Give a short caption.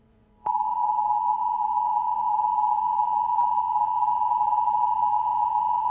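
Emergency Alert System tones.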